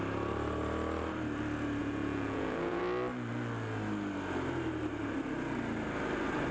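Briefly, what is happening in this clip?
Aprilia RS 660's 659 cc parallel-twin engine on its stock exhaust, revving up and falling back repeatedly as the bike accelerates and eases off.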